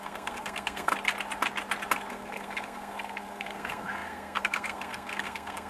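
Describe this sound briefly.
Continuous typing on a Memorex TS-1000 Spillproof keyboard: a fast, irregular run of key clicks and key bottoming-out taps.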